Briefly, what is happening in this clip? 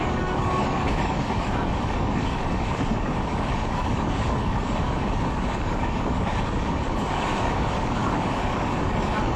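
Samatha Express passenger train heard from aboard a coach, running at speed through a station without stopping: a steady, loud rush of train running noise that does not let up.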